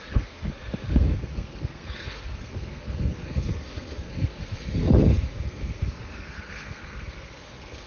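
Wind buffeting the microphone in irregular low gusts, the strongest about four and a half seconds in.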